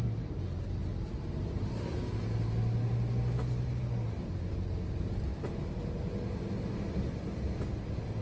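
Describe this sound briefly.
Scania N230UD double-decker bus's diesel engine running under way, heard from inside the bus. Its low note steps up and down a few times.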